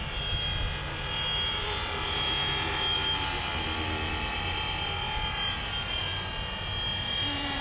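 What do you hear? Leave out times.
Fly Wing Bell 206 V3 RC helicopter in flight, its brushless electric motor and rotor making a steady high whine over a low rumble. The pitch shifts a little as it manoeuvres.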